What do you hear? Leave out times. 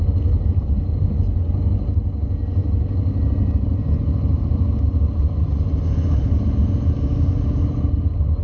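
Onboard sound of a Honda NC700 motorcycle's parallel-twin engine running at low, steady speed: a continuous low rumble with little change in revs.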